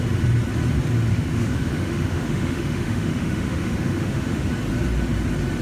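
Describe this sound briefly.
Jet airliner cabin noise while taxiing.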